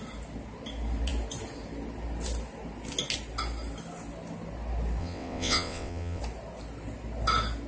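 Metal fork clinking and scraping on a plate of rice: a scattering of short, sharp clinks, the loudest about seven seconds in.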